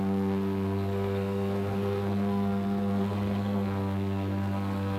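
Model airplane's engine and propeller running at a steady pitch in flight, heard up close from on board the plane.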